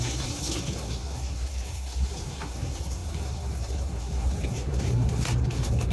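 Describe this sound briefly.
Fried chicken dunked and turned with tongs in a jug of hot spiced oil, with a steady sizzling hiss over a low rumble.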